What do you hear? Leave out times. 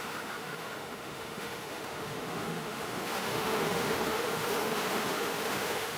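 Ocean surf washing onto a sandy beach.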